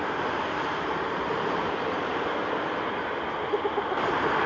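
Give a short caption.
Steady jet engine noise from a Boeing 747-8F freighter taxiing on its four GEnx-2B turbofans at low thrust.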